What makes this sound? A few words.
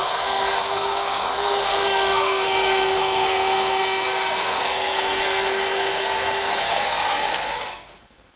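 router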